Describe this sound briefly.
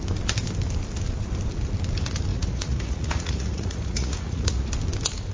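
Fire burning: a steady low rumble with frequent sharp crackles and pops.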